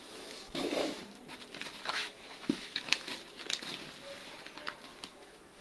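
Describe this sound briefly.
A sheet of lined notebook paper being handled and folded: faint rustling and crinkling with a few sharp little ticks as creases are pressed.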